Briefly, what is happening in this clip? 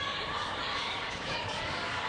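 Indoor volleyball rally heard through the arena: a steady crowd murmur.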